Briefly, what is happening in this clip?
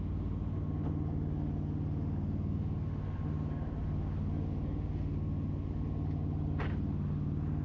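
Twin engines of a Luhrs 290 sportfishing boat running steadily under way at trolling speed, a steady low drone over the rush of the wake.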